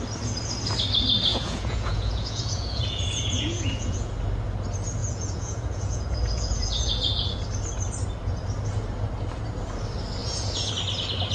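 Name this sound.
bird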